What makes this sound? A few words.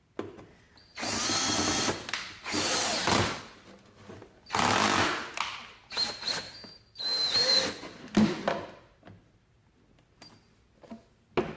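drill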